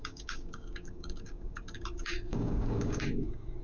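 Typing on a computer keyboard: an irregular run of quick key clicks, with a brief soft rush of noise about two and a half seconds in.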